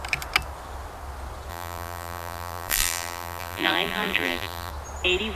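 FX Impact M3 PCP air rifle firing a single sharp shot about two and a half seconds in, a chronograph test shot after the hammer-spring tension has been lowered one click, preceded by a few light mechanical clicks. Near the end a chronograph app's voice reads out the velocity through a phone speaker.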